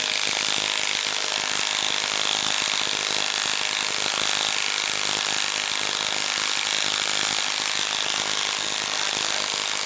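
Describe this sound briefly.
Milwaukee M12 Stubby 1/2-inch cordless impact wrench hammering without a break as it drives a 10-inch lag screw into a wood log. This is a heavy, long drive for a 12-volt tool, and the lag sinks slowly.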